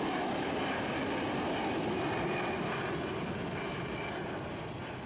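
Airbus A320 jet engines at takeoff thrust as the airliner climbs away, a loud, steady noise that eases slightly in the second half.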